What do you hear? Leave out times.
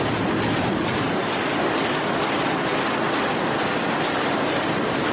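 MAN Roland 708 eight-colour sheet-fed offset printing press running, a steady, even mechanical clatter.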